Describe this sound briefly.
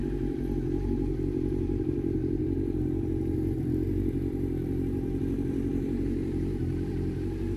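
Honda CB400 Super Four's 399 cc inline-four engine idling steadily in neutral.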